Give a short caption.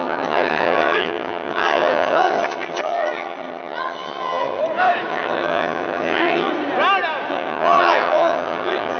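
Many voices shouting at once in a large hall, as coaches and spectators call out during taekwondo sparring, with a few sharp smacks of kicks landing on padded chest protectors.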